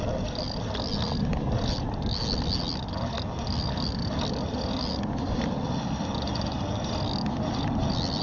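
Fishing reel being cranked, a whirring gear sound in stretches of about a second with short pauses, over a steady low rumble.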